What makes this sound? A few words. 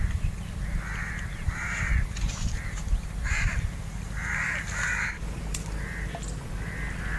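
crow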